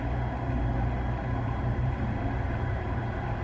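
Steady low hum with a faint hiss: room background noise, with no distinct sounds.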